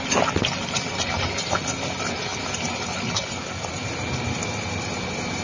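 Thick paneer butter masala gravy simmering in a kadai, its bubbles popping in small irregular plops. There is one louder knock a little under half a second in.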